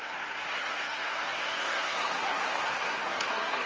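Town-centre road traffic noise, a vehicle's sound growing steadily louder as it approaches.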